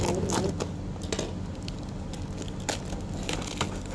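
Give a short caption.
A cardboard box being opened by hand: flaps pulled and torn with irregular sharp clicks and rustles.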